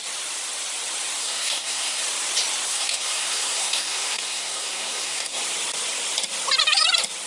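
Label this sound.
nail gun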